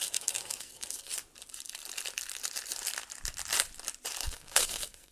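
Thin white packaging wrap being crumpled and unwrapped by hand, crinkling and rustling in irregular bursts, with a few soft low bumps.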